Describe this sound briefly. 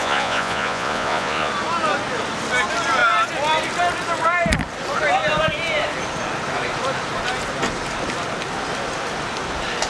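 Men's voices talking indistinctly over steady outdoor noise from wind and water.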